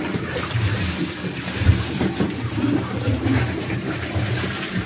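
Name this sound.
running water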